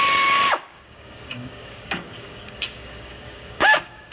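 Power tool spinning a 7 mm Allen socket to back out a brake caliper's guide-pin bolts. The motor whines in short runs, rising as it spins up and falling as it stops: one at the start, a brief blip near the end, then another short run.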